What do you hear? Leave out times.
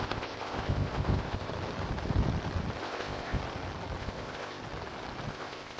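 Heavy rain pattering onto flooded ground and standing water, a steady hiss of drops. It is louder.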